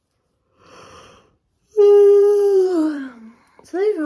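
A woman yawning: a breathy intake, then a loud drawn-out voiced 'aaah' that slides down in pitch as it fades.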